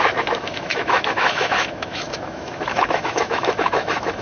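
A person rinsing his mouth with water: irregular wet swishing and sloshing with quick breaths through the nose and mouth.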